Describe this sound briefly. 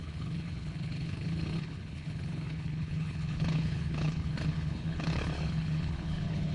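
Dirt bike engines running at idle at close range, a steady drone, with now and then a short clatter.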